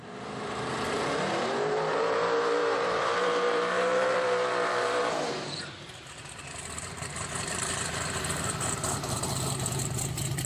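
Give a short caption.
Twin-turbo V8 in a Mazda RX3 drag car.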